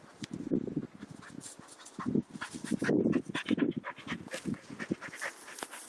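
A dog panting close by, with rustling of long grass from about half a second in.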